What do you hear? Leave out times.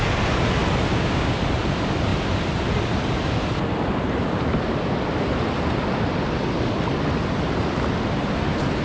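Whitewater rapids rushing loudly and steadily around a kayak, a class 3/4 river run.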